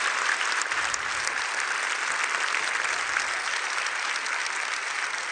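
Large audience applauding steadily, the clapping slowly fading near the end.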